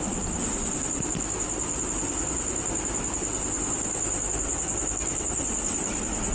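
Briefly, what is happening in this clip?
A steady high-pitched insect trill runs throughout, over a low, even rumble of background noise, while cloth rustles as suits are unfolded and handled.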